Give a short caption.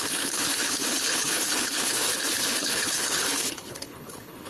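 Black Singer sewing machine stitching a seam through fabric.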